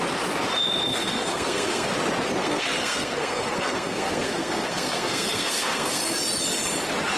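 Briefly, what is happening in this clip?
Freight train of covered hopper cars rolling past: a steady rumble of steel wheels on rail with clicking over the joints, and short high-pitched wheel squeals again and again.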